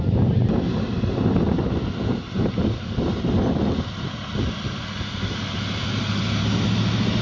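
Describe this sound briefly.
Classic car engines.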